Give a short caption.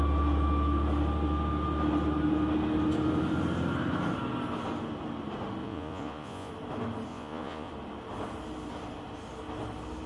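KiHa 120 diesel railcar running.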